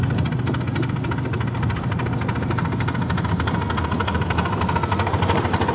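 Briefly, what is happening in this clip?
Miniature railway train running along the track.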